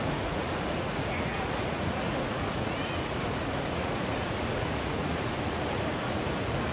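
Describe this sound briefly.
Waterfall: a steady, loud rush of falling water with no break.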